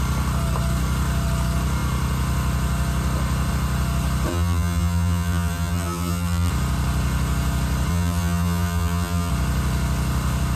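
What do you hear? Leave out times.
Small gasoline engine of a Wolfe Ridge firewood splitter running steadily while the splitter is worked.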